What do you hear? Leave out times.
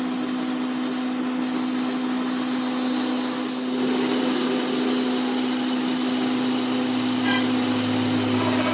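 Metal lathe turning a steel gear shaft with the cutting tool in the cut, peeling off chips: a steady motor hum under a high, thin whine from the cut.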